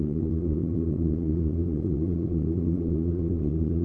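Steady low roar of a jet airliner's engines and airflow, heard from inside the passenger cabin.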